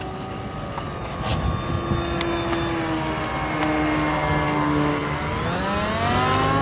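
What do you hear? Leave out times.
RC model airplane's motor and propeller whining as the plane flies around.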